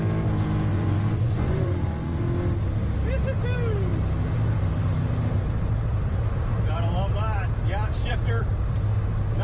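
LQ4 6.0-litre V8 in a 1981 Camaro Z28 pulling hard under acceleration through a T-56 six-speed manual. The engine note breaks for a gear change about one and a half seconds in, then carries on at a lower pitch.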